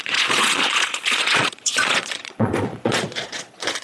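A small plastic bag crinkling and rustling while Allen wrenches are taken out of it, in irregular bursts, with a dull knock about two and a half seconds in.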